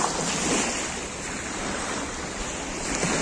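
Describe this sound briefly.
Small sea waves breaking and washing over a pebble beach.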